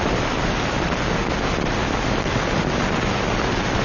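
Steady hiss of an old film soundtrack with a few scattered faint clicks and pops.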